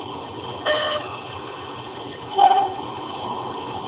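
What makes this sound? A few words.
model locomotive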